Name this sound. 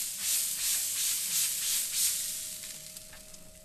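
spray bottle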